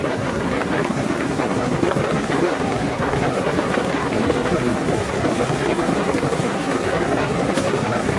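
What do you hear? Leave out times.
Boat under way with the steady rush of its churning wake and engine, and wind buffeting the microphone.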